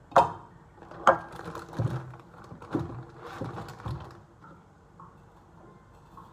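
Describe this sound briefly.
Food-preparation handling sounds: a few sharp knocks and clacks.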